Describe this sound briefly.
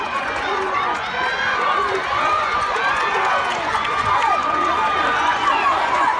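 Crowd of spectators in stadium bleachers, many voices chattering and calling out over one another with no single clear speaker.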